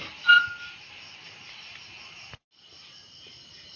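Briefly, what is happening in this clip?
Insects chirping steadily in a fast, pulsing high trill.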